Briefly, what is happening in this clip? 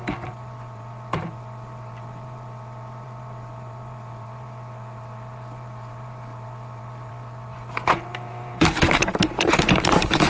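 Steady electrical hum from the recording setup.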